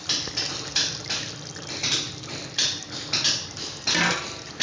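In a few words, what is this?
stirring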